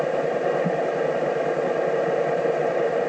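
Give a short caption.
Steady FM static from a Yaesu FT-991A transceiver's speaker, tuned to the ISS 437.8 MHz downlink with no signal coming through.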